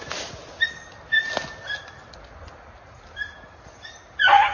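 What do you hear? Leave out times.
A beagle whining in many short, high whimpers.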